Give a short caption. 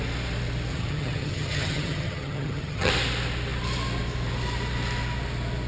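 Ice rink ambience.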